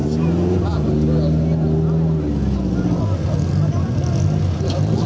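Opel Astra GSi rally car's engine revving as the car drives up onto the start ramp: the pitch climbs steadily for about two seconds, then drops back about two seconds in and runs on at a lower, rougher idle.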